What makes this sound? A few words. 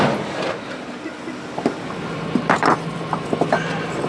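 SUV engine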